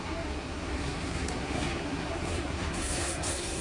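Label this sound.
spray paint can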